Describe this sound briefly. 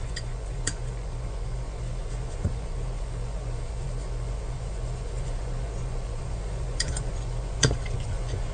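Small metal parts (aluminium angle pieces and threaded rods) clinking and clicking as they are handled and set down, in a few short clusters of sharp clicks, over a steady low hum.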